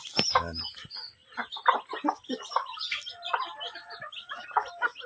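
Chickens clucking while they feed, with chicks peeping. The short calls overlap throughout.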